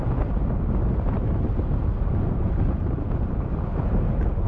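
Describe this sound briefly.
Yamaha XMAX scooter's single-cylinder engine running steadily while riding, under heavy wind noise on the microphone.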